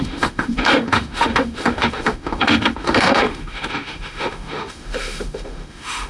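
Oil filter being spun off by hand from the engine of a Yamaha VX1100 WaveRunner: a quick run of scrapes and clicks as the canister turns on its thread and the hand brushes the surrounding hoses and hull. It goes quieter about halfway through as the filter comes free.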